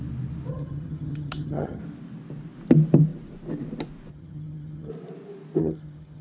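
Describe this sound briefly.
Handling noises from someone getting ready to condition a leather glove.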